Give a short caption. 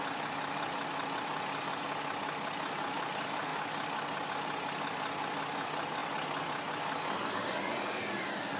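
A large coach's 13-litre-class turbocharged inline-six diesel engine idling steadily.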